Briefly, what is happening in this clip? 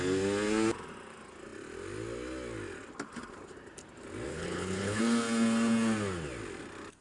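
Aprilia RS125's single-cylinder two-stroke engine revved up and down again and again as the rider pulls away.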